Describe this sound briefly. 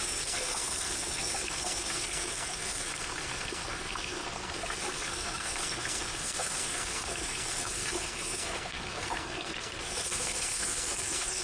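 Summer countryside ambience.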